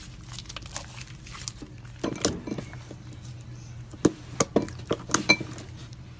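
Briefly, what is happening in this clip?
Slime being kneaded, squeezed and pressed by hand, giving irregular sharp, sticky clicks and pops.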